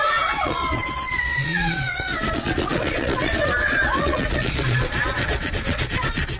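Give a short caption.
A pencil scratching back and forth on paper, shading in a drawing. Indistinct voices and other sounds play underneath at times.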